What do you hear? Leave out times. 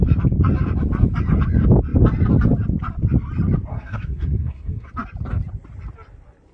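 Domestic geese honking among a grazing flock of ducks and geese, over a low rumble.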